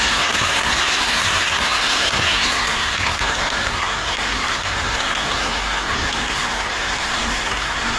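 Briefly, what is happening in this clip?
HO scale model trains running on a plastic-track viaduct, making a dense, rain-like hiss of wheels and motors.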